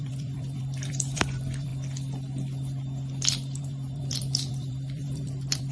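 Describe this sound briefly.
Thin stream of tap water trickling into a sink, with scattered small drips and splashes as a kitten paws at it, over a steady low hum.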